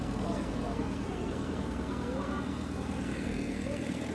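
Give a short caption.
A passenger ferry boat's engine running steadily with a low, even drone, under indistinct voices of passengers on board.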